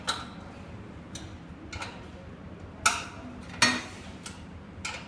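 Irregular clicks and knocks of screws being locked into the side frame of an inkjet plotter, about eight in all. The two loudest come a little past two and a half and three and a half seconds in.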